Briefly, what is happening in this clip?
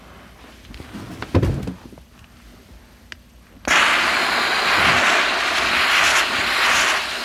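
McCulloch MC1385 canister steam cleaner jetting steam through a cloth-covered floor tool with a steady hiss.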